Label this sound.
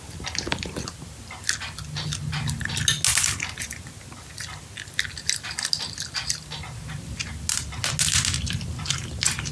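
dog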